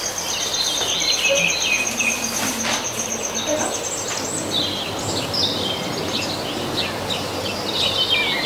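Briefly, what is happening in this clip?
Many small birds chirping and twittering.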